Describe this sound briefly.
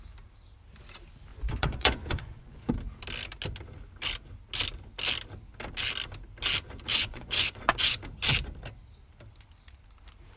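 Sharp metallic clicks and rattles of hand work on a brake pedal assembly and its brake light switch, washers and clip.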